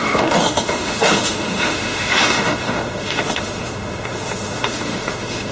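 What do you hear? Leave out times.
Epson WF-3540 inkjet printer printing a page.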